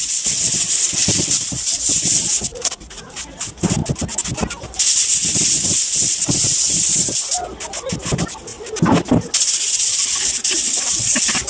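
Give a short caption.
Sandpaper rubbing by hand on the soundbar's MDF cabinet: long stretches of scratchy back-and-forth strokes broken by short pauses.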